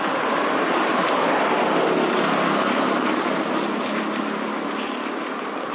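A road vehicle passing by: its engine and tyre noise swell to a peak about two seconds in, then fade away slowly.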